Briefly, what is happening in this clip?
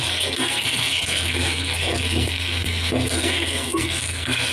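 Potato sticks frying in oil in a stainless steel kadai with a steady sizzle, while a spatula stirs them, with frequent sharp clinks and scrapes against the steel pan.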